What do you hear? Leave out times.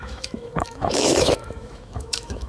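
Close-miked eating by hand: wet chewing, lip smacks and small clicks as fingers mix rice and curry on a plate.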